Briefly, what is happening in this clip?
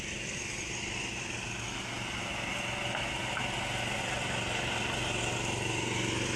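A small engine running steadily with a low, pulsing hum that slowly grows louder.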